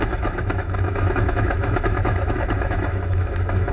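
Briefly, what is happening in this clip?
Legends race car's Yamaha inline-four motorcycle engine running steadily at low speed as the car rolls through the pits, heard loud from inside the cockpit, with small swells as the throttle changes.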